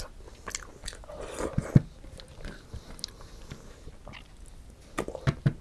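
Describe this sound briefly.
Close-up eating sounds: biting and chewing mouthfuls of rice and chicken curry eaten by hand, heard as irregular mouth clicks, a few louder than the rest.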